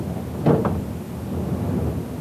Soundscapes > Indoors
rome-tone with wind outside. gusts, shutters.